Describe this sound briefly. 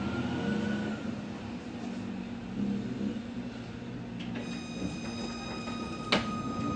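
Tatra-Yug K1M8 tram in motion, heard from the passenger saloon: a steady low rumble.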